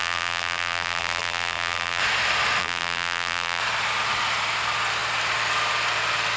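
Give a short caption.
Zetor 11245 tractor's diesel engine running steadily under load, pulling a power harrow through the soil.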